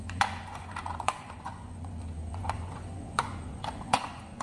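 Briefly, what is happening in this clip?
Marbles clacking through wooden marble-run blocks: a string of sharp, irregular clicks and knocks.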